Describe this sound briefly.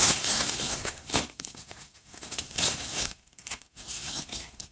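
Plastic courier mailer bag being torn open and crinkled by hand.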